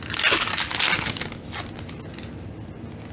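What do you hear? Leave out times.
Foil wrappers of Panini Select UFC trading-card packs being torn open and crinkled, with cards handled, in short scattered bursts of rustling and tearing.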